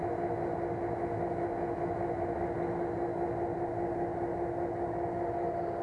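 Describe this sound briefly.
Small Lochinvar gas pool heater running just after ignition, its combustion blower fan and burner making a steady hum with a strong even tone.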